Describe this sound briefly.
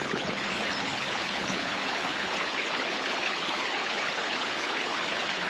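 Small forest stream running over stones and roots: a steady rush and babble of water.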